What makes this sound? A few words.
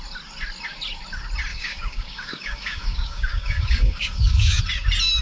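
bird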